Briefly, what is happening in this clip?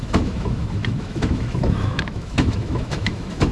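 Swan pedal boat under way: the paddle wheel churns the water with a low, pulsing rumble, and the pedal drive knocks and clicks irregularly, with wind on the microphone.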